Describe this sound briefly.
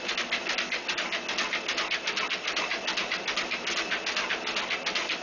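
An American Staffordshire Terrier's paws patter fast and evenly on a running treadmill belt, over the steady hum of the treadmill's motor.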